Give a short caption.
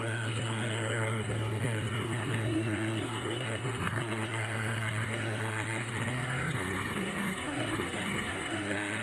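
Freshly rebuilt two-stroke engine of a Polaris TX-L snowmobile idling steadily at about 1,500 rpm.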